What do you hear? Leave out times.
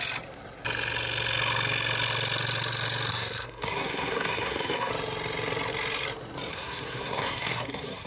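Scroll saw running, its blade reciprocating through a thin wooden ukulele top to cut out a sound hole: a steady motor hum under the rasp of the cut.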